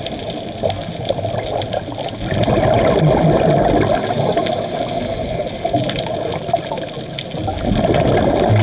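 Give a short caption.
Scuba diver's breathing heard underwater.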